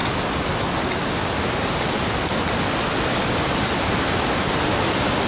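Small wood campfire crackling: scattered faint sharp pops, one or two a second, over a steady hiss.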